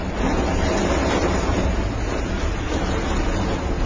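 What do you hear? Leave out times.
Cyclone storm noise: strong wind and rushing rain and water, with wind buffeting the microphone.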